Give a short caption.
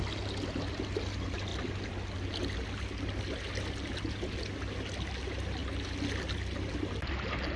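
Small boat under way on a lake.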